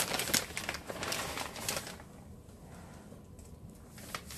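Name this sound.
plastic bag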